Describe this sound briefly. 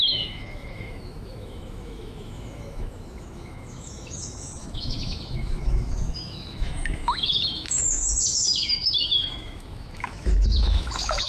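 Several small songbirds singing and calling.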